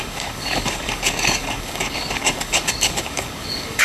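Small mixing stick scraping and stirring two-part epoxy on a piece of cardboard: soft, irregular scratching, with a louder scrape near the end.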